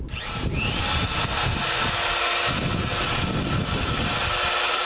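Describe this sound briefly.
High-speed cutoff tool cutting through an M6 threaded steel stud.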